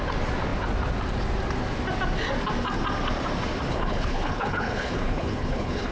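Busy pedestrian street: a steady low traffic rumble with passers-by. A run of quick clicks and clatters about two seconds in, and brief snatches of voices.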